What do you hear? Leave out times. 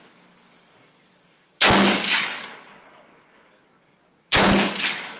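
Browning Automatic Rifle (.30-06) firing short bursts of a few rounds each. One burst is fading as the sound begins.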